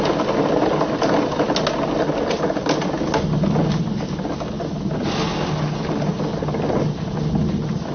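Storm rain with hail pattering against the window glass and sill: a dense, rapid ticking with sharper single strikes now and then, the loudest one near the end.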